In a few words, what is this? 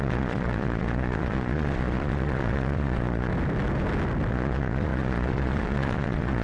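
wind noise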